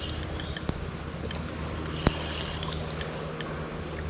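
Spinning reel cranked during a lure retrieve: a low steady whirr. Short high-pitched chirps come again and again over it, and there is a sharp click a little past two seconds in.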